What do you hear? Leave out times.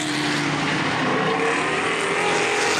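Race car engines lapping an oval track. The pitch rises and falls as the cars rev through the corners, and the sound swells loudly each time a car passes close, several times over.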